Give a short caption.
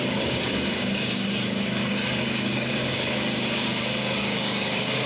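A Ford Super Duty pickup's 6.7 L Power Stroke V8 turbodiesel running flat out under the heavy load of a pulling sled, its engine note held steady.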